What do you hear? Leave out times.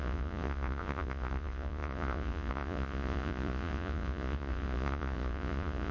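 Single-engine Cessna's piston engine and propeller running steadily in flight, heard from a camera mounted outside on the tail.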